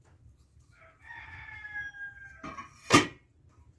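A rooster crowing once: a single call of about a second and a half that falls slightly in pitch, followed about three seconds in by a sharp knock.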